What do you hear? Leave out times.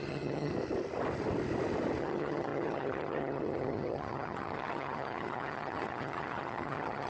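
Yamaha Xeon 125 scooter's carburetted single-cylinder engine running while riding, with wind rushing over the microphone.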